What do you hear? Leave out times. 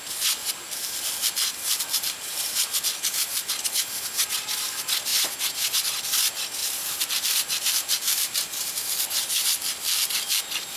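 A block of cheese grated on a flat handheld stainless steel grater.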